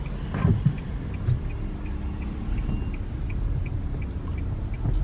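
Car cabin road and engine rumble, with a turn-signal indicator ticking steadily about three times a second.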